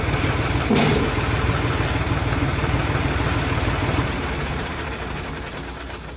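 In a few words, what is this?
tractor engine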